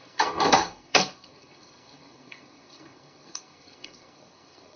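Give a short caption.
Kitchen vessels handled on the counter: a few separate knocks.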